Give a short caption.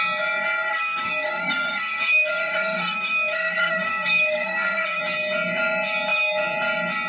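Hindu temple bells ringing rapidly and without a break during aarti, a dense metallic clanging with sustained ringing tones and a steady beat underneath.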